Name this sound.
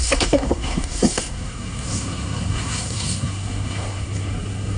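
car crushing plastic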